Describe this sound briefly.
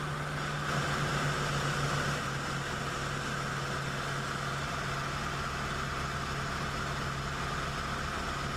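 Grumman F8F Bearcat's Pratt & Whitney R-2800 radial engine and propeller droning steadily in flight, heard from inside the cockpit.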